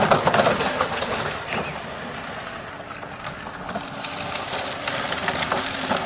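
Plastic wheels of a battery-powered ride-on toy quad rolling over gravel and dirt, a steady crunching with many small clicks and rattles, busiest in the first second.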